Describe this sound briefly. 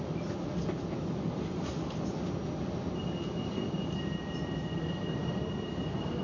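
Interior of a Copenhagen Metro driverless train: a steady rumble while it stands at an underground platform.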